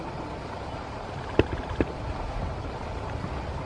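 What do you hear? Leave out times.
Cooking oil poured in a steady stream from a plastic pouch into an aluminium kadai, with a few sharp clicks scattered through.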